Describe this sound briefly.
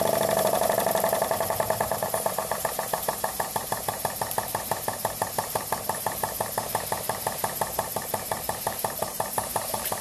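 Scratch-built double-acting uniflow-type model steam engine running on live steam with a rapid, even mechanical beat.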